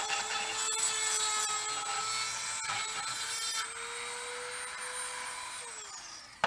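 Dremel rotary tool grinding metal in the U-joint cap bore of a driveshaft yoke, easing a bore that is too tight for the cap: a steady high whine with gritty grinding. About four seconds in the grinding stops and the tool runs free. Near the end it is switched off and whines down in pitch, followed by a short knock.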